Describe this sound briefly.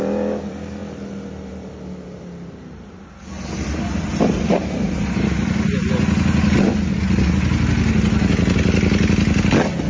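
Ducati Panigale V4 superbike pulling away.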